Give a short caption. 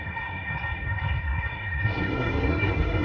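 Grade-crossing warning bell ringing steadily while an approaching train's locomotive horn sounds two long blasts.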